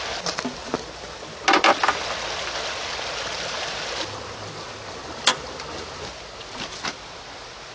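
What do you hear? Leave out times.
A few sharp metallic clicks and clanks from handling the small diesel locomotive's engine and bodywork.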